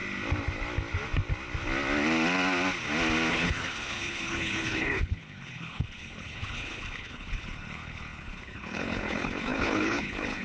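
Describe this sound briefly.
Motocross dirt bike engine revving hard and easing off again and again as the rider works the throttle and shifts through the turns and straights.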